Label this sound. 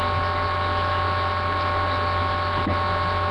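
electrical hum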